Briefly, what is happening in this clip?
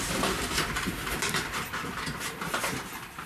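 Cardboard boxes and small objects being handled and put back on shelves: rustling, with scattered light knocks and clicks.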